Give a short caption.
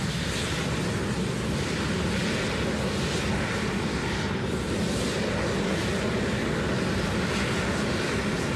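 Jet dragsters' turbine engines running at the starting line.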